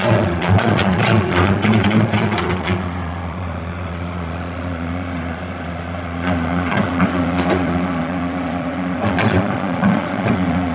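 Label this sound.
excavator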